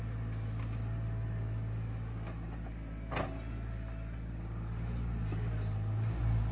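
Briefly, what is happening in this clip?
SANY SY35U mini excavator's diesel engine running steadily under working load, its drone swelling and easing as the boom and bucket work.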